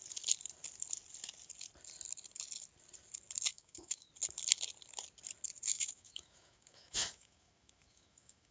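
Charred shell of a fire-roasted egg being peeled and crumbled off by hand, with dry leaf wrapping crinkling: scattered crackles and small tearing sounds, one louder crackle a little past six and a half seconds in, then it goes quiet.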